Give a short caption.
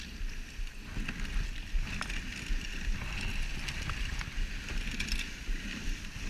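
Wooden dog sled gliding over a packed snow trail: a steady scraping hiss of the runners on snow over a low rumble, with a few light knocks from the sled.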